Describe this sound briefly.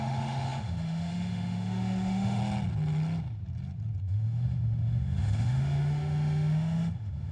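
Big-engined lifted mud-bogging trucks revving hard as they plow through a deep mud pit, the engine pitch repeatedly climbing and dropping back as they shift and work the throttle.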